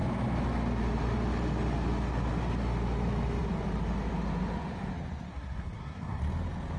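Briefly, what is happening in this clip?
JCB backhoe loader's diesel engine running under load while the front loader pushes and lifts soil. The engine note rises and falls with the work.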